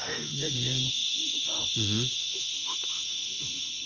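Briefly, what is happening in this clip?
Steady high-pitched drone of insects, with faint children's voices now and then.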